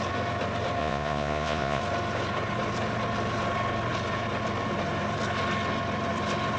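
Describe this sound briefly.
Coal hopper cars rolling across a steel deck truss bridge, their wheels clattering over the rails.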